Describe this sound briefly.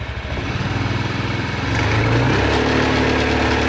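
Znen Roar 250cc scooter's single-cylinder four-stroke engine idling.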